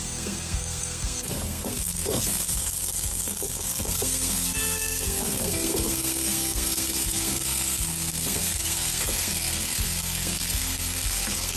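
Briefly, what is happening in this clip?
Hot oil sizzling and crackling in a pot as a tempering of mustard seeds, curry leaves, dried red chillies, garlic and onion fries.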